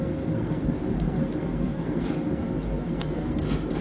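Metal palette knife scraping and smoothing sculpture paste in a run of short strokes starting about a second in, over a faint steady hum.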